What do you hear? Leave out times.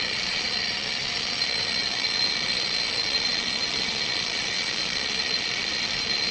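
Automatic scallop lace cutting machine running steadily as it trims the scalloped edge of eyelet lace: a continuous motor hum with a high whine.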